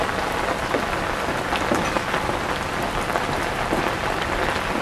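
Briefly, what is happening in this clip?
Steady rain falling, with many individual drops striking surfaces close by.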